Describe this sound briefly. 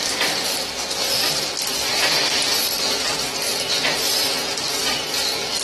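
A plastic K'NEX model of an octopus fairground ride running with its arms spinning.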